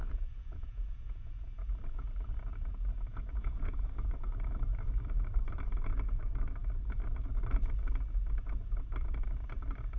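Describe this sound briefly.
Low, steady rumble of wind and rolling noise on a shifter kart's onboard camera as the kart rolls slowly, with scattered light knocks and rattles from the chassis.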